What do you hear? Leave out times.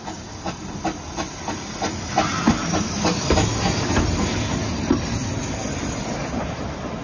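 Narrow-gauge steam tank locomotive, Lynton & Barnstaple Railway No. E762 Lyn, passing close by on the adjacent track: a steam hiss with a run of sharp clicks and clanks from the running gear and rails.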